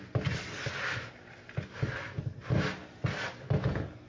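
A spatula stirring a sticky oat granola mixture in a plastic mixing bowl: irregular scrapes and knocks against the bowl's sides.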